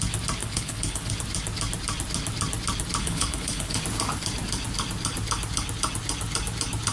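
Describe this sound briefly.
Indian-made copy of a Wiggers Stirling engine running.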